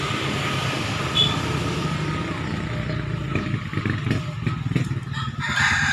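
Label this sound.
rooster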